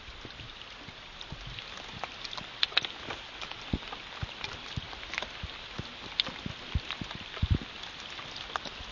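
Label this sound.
rain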